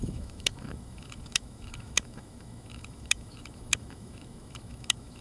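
Long-nosed butane utility lighter's igniter clicking as it is held to a bottle rocket's fuse: six sharp single clicks, roughly one a second, over a low steady rumble.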